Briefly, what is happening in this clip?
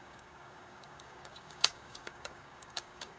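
Thin plastic protective film being peeled off a smartphone: scattered small crinkles and clicks.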